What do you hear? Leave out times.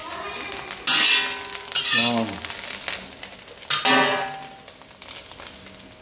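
Pickled bamboo shoots and eggs sizzling as they fry in a pan, with a utensil stirring and clinking against the pan. A few loud, short vocal sounds cut in over the frying.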